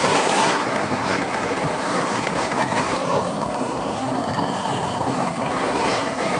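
Handheld gas torch on a canister burning with a steady hiss as its flame is played onto firewood to light a campfire. It starts with a click and shuts off about six and a half seconds in.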